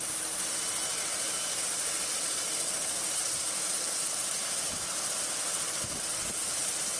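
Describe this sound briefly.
Turbine helicopter running on the ground with its main rotor turning: a steady rushing noise with a high turbine whine.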